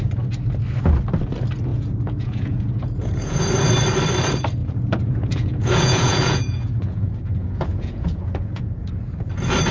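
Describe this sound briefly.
Sailboat rigging being worked on deck: scattered light clicks and knocks of lines and hardware.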